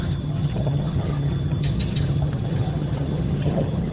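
Insect chirping in short quick runs of high pulses, a run about a second in and another near the end, over a low rumble of the camera being carried through grass.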